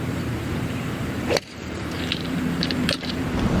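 Golf iron striking the ball: one sharp crack of a tee shot about one and a half seconds in.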